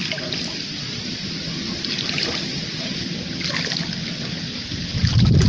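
A hand scooping into wet mud and shallow water at a hole, giving irregular sloshing and squelching that starts about five seconds in and is the loudest part. Before that only a faint watery hiss with a few small clicks.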